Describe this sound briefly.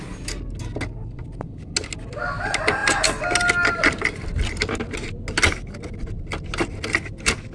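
Irregular plastic clicks, taps and snaps as the inside of an Epson inkjet printer is taken apart by hand, its clips and gear parts being worked loose.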